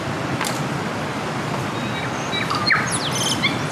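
A wild bird calling in a quick run of high chirps and short gliding whistles, from about two and a half seconds in, over a steady outdoor hiss. Under a second in there is one sharp snap of a stick.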